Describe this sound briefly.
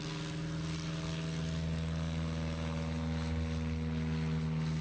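A light propeller aircraft's engine and propeller passing along the runway.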